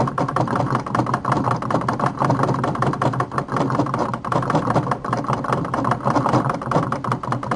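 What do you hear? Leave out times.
Homemade alcohol-fired Stirling engine running, its crank and piston clattering in a fast, even rhythm. The builder suspects a little moisture inside the piston is keeping it from running its best.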